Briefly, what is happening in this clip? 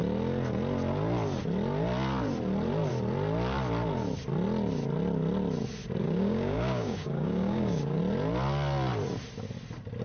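Race UTV buggy's engine revving up and dropping back again and again in short throttle bursts as it climbs over rocks, heard from on board, with knocks and clatter from the chassis.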